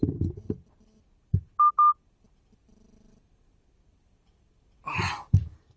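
Handling noise and a knock, then two short, very loud beeps about two seconds in. A little after five seconds comes a sharp breathy huff as the burn of the hot pepper in the mouth hits.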